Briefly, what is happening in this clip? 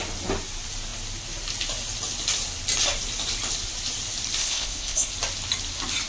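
Diced vegetables and cashews sizzling as they fry in oil in a kadai, with a perforated metal spatula scraping and clinking against the pan a few times as they are stirred.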